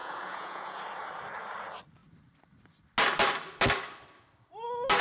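Hand-held gas torch hissing steadily for about two seconds as it lights the fuses, then four firecrackers set in Jello going off: three sharp bangs within about a second, and a fourth a little over a second later.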